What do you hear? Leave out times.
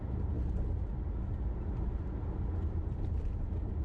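Car cruising at highway speed: a steady low drone of tyre and road noise with engine hum, heard from inside the car, with faint light ticks now and then.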